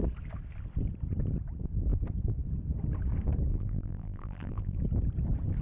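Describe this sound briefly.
Wind buffeting the microphone of a kayak-mounted action camera, with splashing and dripping water from the strokes of a double-bladed kayak paddle.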